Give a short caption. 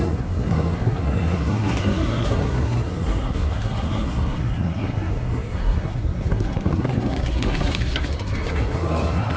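Porsche Formula E car's electric powertrain whining, its pitch rising several times under acceleration and falling when slowing, over a heavy rumble of wind and road noise on the onboard microphone.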